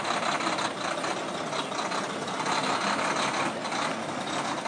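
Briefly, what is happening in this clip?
Diesel engine of a Volvo VNM day cab tractor running as the truck drives around.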